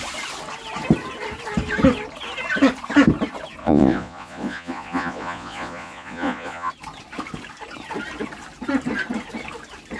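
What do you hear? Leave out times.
Chickens clucking steadily, with scattered short calls and a few sharp knocks.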